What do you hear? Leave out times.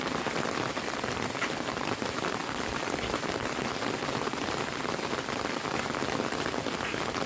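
Steady rain falling: an even hiss dotted with many close individual drops ticking.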